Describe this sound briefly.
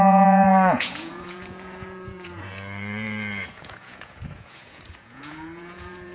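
Cattle mooing.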